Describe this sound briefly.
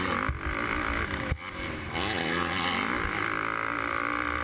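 Sport quad (racing ATV) engine at race throttle, heard close on board, its pitch rising and falling as it revs through the gears. The engine note drops briefly a few times.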